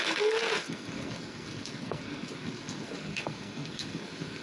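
Light rain falling steadily, with a few separate drips about two, three and a half and four seconds in. In the first second, a loud crinkling rustle cuts off.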